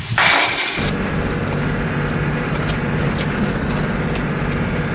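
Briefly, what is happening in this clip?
A four-wheel drive running along a rough dirt track, its engine and tyres giving a steady drone heard from inside the vehicle.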